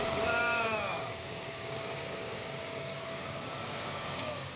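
Kent Storm stick vacuum cleaner's motor running with a steady hum while sucking puffed rice off a tiled floor, then switched off near the end, its pitch falling as the motor winds down. A brief high-pitched rising-and-falling sweep is heard about half a second in.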